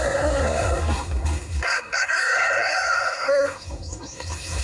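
Rooster crowing twice: one long crow ends about one and a half seconds in, and a second crow of about two seconds follows right after.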